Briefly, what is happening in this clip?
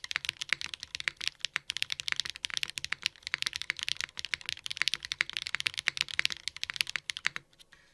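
Custom mechanical keyboard being typed on: a Geon Works F2-84 with an aluminium plate, lubed Zaku switches and GMK doubleshot ABS keycaps.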